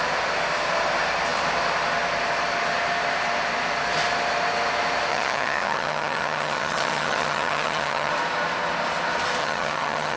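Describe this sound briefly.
Scania K230UB bus's five-cylinder diesel engine and running noise heard from inside the passenger cabin as the bus drives.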